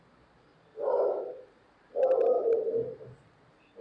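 Pigeons cooing: a short coo about a second in, then a longer, slightly falling coo about two seconds in, with a few faint clicks during the second coo.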